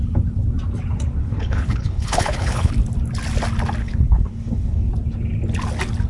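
Hooked crappie splashing and thrashing at the surface beside the boat as it is played in, a few short splashes over a low steady rumble with a faint steady hum.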